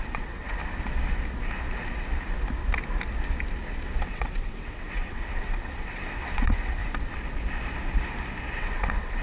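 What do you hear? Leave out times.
Mountain bike rolling over a dirt trail, with wind buffeting the microphone and a running rattle of small clicks and knocks from the bike over bumps.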